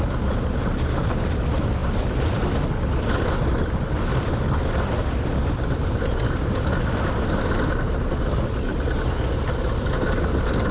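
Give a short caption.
Steady loud rush of wind on the microphone together with rolling tyre noise from an engineless gravity race car coasting downhill on asphalt, heard from a camera mounted on the car.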